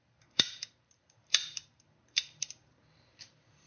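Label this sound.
metal strikes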